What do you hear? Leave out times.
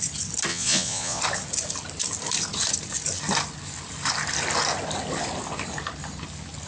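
Seawater lapping and trickling among shoreline rocks, with scattered sharp clicks and taps.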